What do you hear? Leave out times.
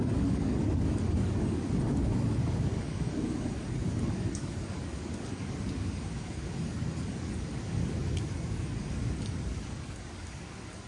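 Rain falling during a thunderstorm, under a deep, uneven rumble.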